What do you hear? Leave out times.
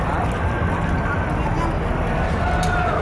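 Busy city street ambience: indistinct voices of passers-by over a steady low rumble, with traffic among it.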